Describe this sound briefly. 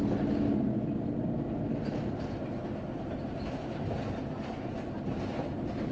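Mercedes-Benz Citaro city bus engine running with a steady hum.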